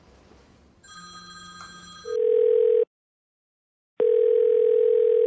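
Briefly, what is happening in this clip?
Telephone ringback tone heard through the line.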